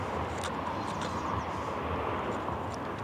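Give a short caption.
Steady outdoor background noise.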